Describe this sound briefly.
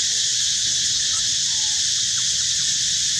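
Steady, unbroken high-pitched drone of an insect chorus, with a few faint short chirps now and then.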